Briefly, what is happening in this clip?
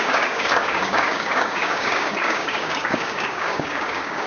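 Audience applauding: a dense run of hand claps that gradually thins and fades.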